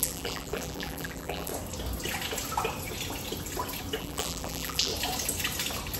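Engine coolant dripping and trickling steadily from a disconnected coolant-tank hose, as the system drains.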